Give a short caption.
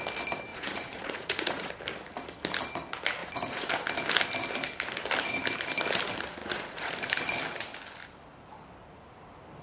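Dry short pasta pouring from a bag into a ribbed glass tumbler.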